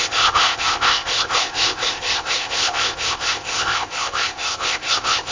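180-grit sandpaper on a flat wooden sanding block, rubbed back and forth along the grain of a wooden board. The strokes come in a steady rhythm of about four or five a second.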